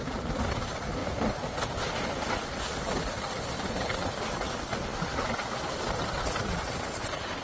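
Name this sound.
skiing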